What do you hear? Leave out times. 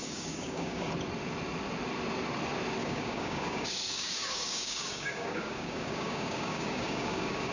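Stockholm metro C14 train standing at an underground platform with its doors open, its equipment running with a steady noise.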